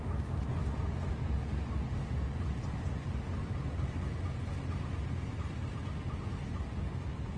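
Diesel locomotive engine running with a steady low rumble as the locomotive shunts slowly away, fading a little as it goes.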